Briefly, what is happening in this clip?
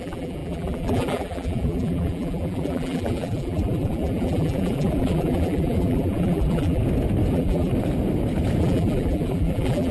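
Mountain bike descending a dirt and gravel downhill trail at speed: a steady, muffled rumble of tyres on the ground and the bike rattling, with occasional sharp knocks over bumps.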